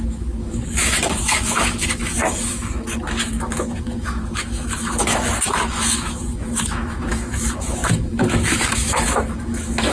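Loose paper notecards being handled, lifted and slid against one another: soft rustling with scattered light taps and clicks, over a faint steady hum.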